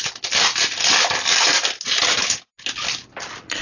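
Foil wrapper of a baseball card pack crinkling as it is torn open by hand: a run of crackly bursts over the first two and a half seconds, then a few fainter rustles.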